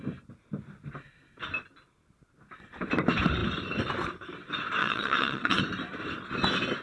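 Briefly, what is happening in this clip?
Rubbish and debris being shoved aside: scattered knocks and clinks.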